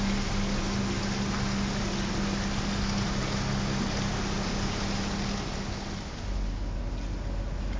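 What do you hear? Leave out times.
Steady outdoor background hiss with a constant mechanical hum.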